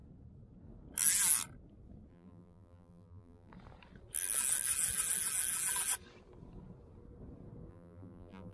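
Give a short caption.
Fly reel's click-and-pawl ratchet buzzing in five bursts.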